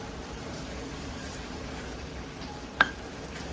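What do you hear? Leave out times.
Stone pestle stirring and rubbing wet chili paste and water round a stone mortar, a steady wet scraping, with a few sharp stone-on-stone knocks.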